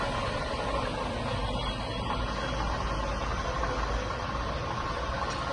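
Yamato GQ-50 bar cutter running steadily under power from its inverter drive: an even machine hum with a faint steady whine above it.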